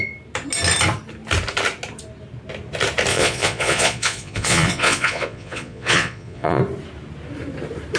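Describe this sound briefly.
Porcelain coffee cups, saucers and teaspoons clinking and clattering on a kitchen counter while Turkish coffee is being set up.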